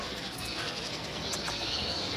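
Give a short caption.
Outdoor ambience with many small birds chirping over a steady background hiss.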